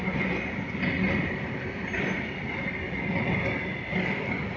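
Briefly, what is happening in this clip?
Long freight train of tank wagons rolling past at close range, a steady loud rumble and clatter of wheels on the rails, with a high squeal that swells and fades over it.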